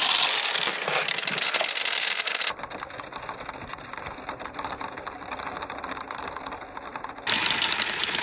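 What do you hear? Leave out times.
Many small coloured balls rolling and clattering against each other inside clear plastic pipes and an acrylic chute: a dense, rapid rattle of clicks.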